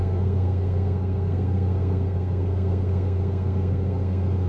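Tractor engine running steadily at a constant speed, heard from inside the cab, with a strong, even hum while it drives a Teagle bale processor through the PTO.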